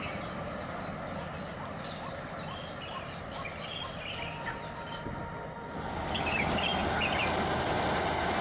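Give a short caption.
Kubota DR120 rice combine harvester running as it cuts ripe rice, a steady mechanical drone that fades as the machine draws away.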